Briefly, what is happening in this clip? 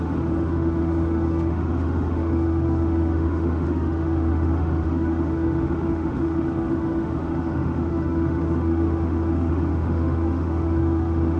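Inside the cabin of a Boeing 737-800: steady engine and airflow noise from its CFM56-7B turbofans running at constant thrust, with an even droning tone and a low hum.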